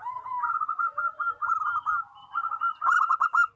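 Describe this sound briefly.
Zebra dove (perkutut) singing.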